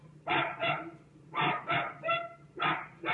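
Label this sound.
dog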